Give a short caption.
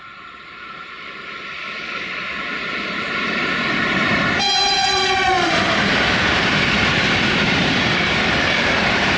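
Passenger train passing at speed.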